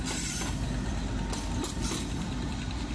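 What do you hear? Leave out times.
Colas Rail Freight diesel locomotive passing.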